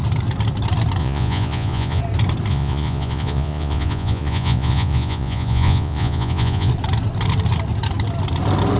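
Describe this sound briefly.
Chevrolet S-10 drag truck's small-block V8 idling with a strong low rumble.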